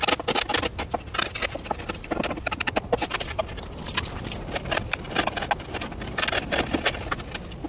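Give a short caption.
A small metal hand blade scraping along the wooden edge of an oak cabinet door, with irregular sharp clicks and short scratches as it is worked in strokes.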